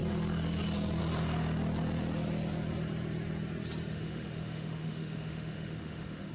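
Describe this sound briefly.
A motor vehicle's engine running as it passes.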